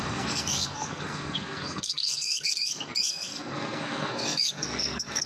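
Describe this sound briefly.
Lovebirds chirping in a cage, a dense stream of short, high chirps over a steady background din.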